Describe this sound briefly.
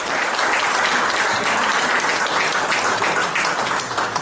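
Audience applauding, with many hands clapping together.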